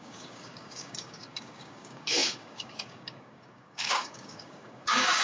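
Rustling and scraping of potting soil and plants being worked into a planter: scattered small clicks and rustles, two short scrapes, then a louder rough rustling scrape lasting about a second near the end.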